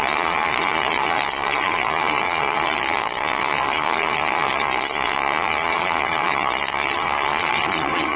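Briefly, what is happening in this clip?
Turbonique Model 12T monopropellant thrust engine firing on a static test stand, its high-velocity exhaust jet discharging straight into the open air with no thrust-augmenting ejector.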